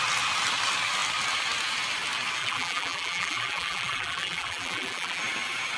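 HO scale model train running along the layout track, giving a steady, even running noise.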